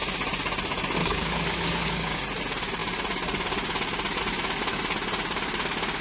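Isuzu Elf dump truck's diesel engine running steadily with a fast, even clatter.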